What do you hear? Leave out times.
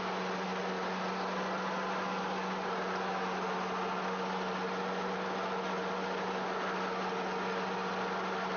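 Kubota combine harvester's engine and threshing machinery running steadily under load while cutting rice, heard inside the cab as a loud, even drone with a constant hum.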